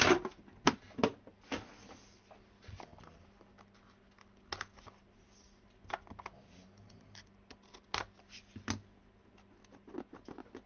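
Hands opening a sealed cardboard trading-card box: a run of scattered sharp clicks and taps, with a couple of brief rustles as the packaging is worked and the lid is pulled off.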